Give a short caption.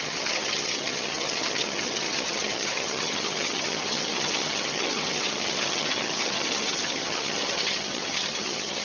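Heavy rain falling steadily: a dense, even hiss of countless drops striking the ground and roofs.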